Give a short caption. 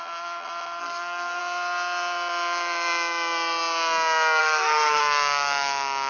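Radio-controlled model airplane's engine whining in flight, making passes.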